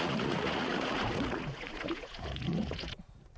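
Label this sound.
fish splashing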